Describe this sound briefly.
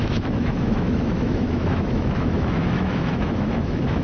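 ATV engine running steadily while the quad is ridden along a dirt trail, with wind buffeting the microphone.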